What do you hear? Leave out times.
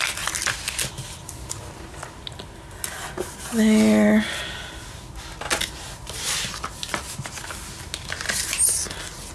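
Sticker sheets and paper rustling and crinkling as stickers are peeled from their backing and pressed onto notebook pages, with scattered light taps and clicks.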